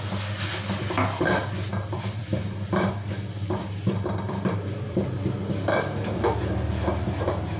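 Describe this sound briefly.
Wooden spatula stirring, scraping and knocking irregularly against an aluminium kadhai full of a cooking coconut barfi mixture.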